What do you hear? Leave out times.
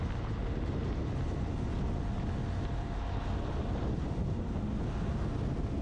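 Steady wind buffeting on the microphone of a moving motorcycle, with the engine running steadily underneath.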